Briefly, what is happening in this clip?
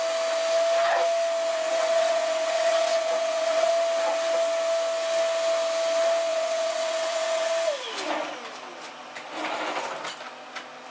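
Shop vacuum running with a steady high whine, sucking rust debris out of the inside of a door bottom.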